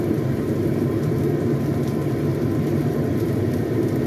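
Sliced shallots and garlic sizzling in hot cooking oil in a pan, with light crackling over a steady low rumble. About four seconds in, a much louder hiss starts suddenly as water is poured into the hot oil.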